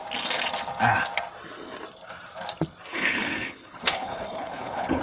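Faucet running into a sink while a person drinks and rinses his mouth under the stream, with a few louder bursts of splashing.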